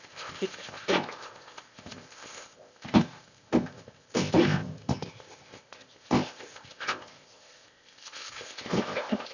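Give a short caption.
Chunks of packed dried manure being pried loose with a metal bar and dropped into a metal bucket.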